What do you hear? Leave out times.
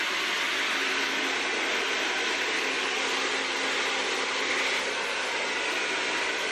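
Bronson 2000-watt hair dryer running steadily on its hot setting: a loud, even rush of air through the concentrator nozzle over a faint low motor hum, with strong airflow.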